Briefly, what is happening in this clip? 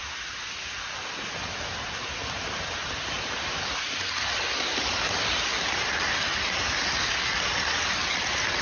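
HO scale model trains rolling past on the track: a steady hiss of small metal wheels on rails, with a faint low hum in the first part.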